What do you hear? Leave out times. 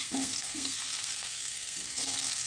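Potato chunks frying in oil in a metal kadai, sizzling steadily.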